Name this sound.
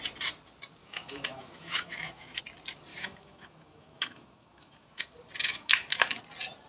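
paper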